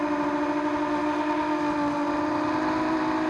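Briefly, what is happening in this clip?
ZMR250 racing quadcopter's Lumenier 2206 brushless motors and propellers humming in flight, heard up close from the quad's onboard camera.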